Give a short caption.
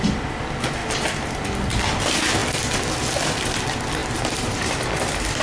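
A cardboard retail box being handled and opened: irregular rustling, scraping and crinkling of cardboard and packaging.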